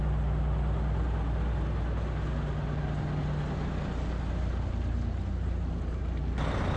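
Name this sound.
truck engine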